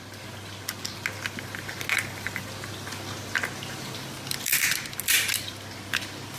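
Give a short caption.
Walnut shells cracking in a handheld squeeze nutcracker: a few sharp cracks and crunches.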